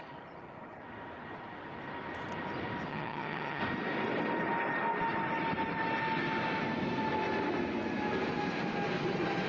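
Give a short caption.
Boeing 777-200LR's twin GE90 turbofans at takeoff thrust as the jet lifts off and climbs away: a loud jet roar with an engine whine that falls steadily in pitch as it passes.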